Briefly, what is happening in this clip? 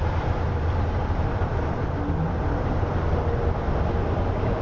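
Class 44 'Peak' diesel locomotive D8 Penyghent approaching, its Sulzer twelve-cylinder diesel engine giving a steady low rumble.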